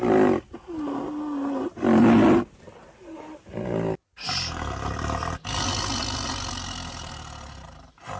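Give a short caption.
Big cat, a tiger, roaring and growling: first a run of short moaning roars that rise and fall in pitch.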